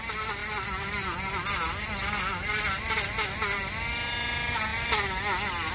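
Dremel rotary tool whining as it grinds old glue off the bead of a nitro RC car tire, its pitch wavering up and down, briefly steady about four seconds in.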